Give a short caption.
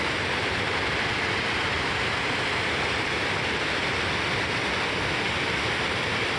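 Steady rush of white water pouring over a low dam spillway.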